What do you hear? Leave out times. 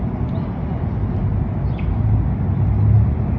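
Steady low outdoor rumble.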